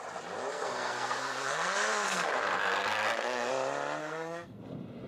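A Subaru Impreza rally car's flat-four engine revving up and down through gear changes as it drives past on gravel, loudest about three seconds in. The sound cuts off suddenly near the end.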